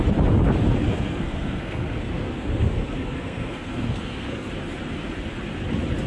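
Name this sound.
rumble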